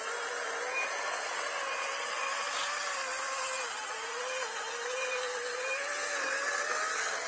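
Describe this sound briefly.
Badger 40-volt brushless cordless chainsaw cutting through a log, its electric motor whine wavering up and down in pitch as the chain bites into the wood.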